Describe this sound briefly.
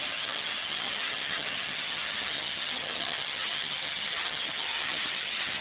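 Waterfall's steady rush of falling water, an even hiss with no change in strength.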